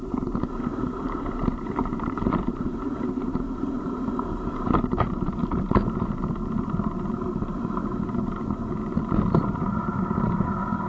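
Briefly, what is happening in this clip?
Steady rumble and rattle of a vehicle rolling down a gravel road, with sharp knocks from bumps now and then.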